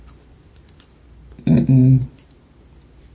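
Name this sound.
voice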